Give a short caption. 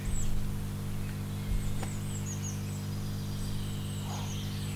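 Small birds singing, with many short high chirps repeating throughout, over a steady low hum.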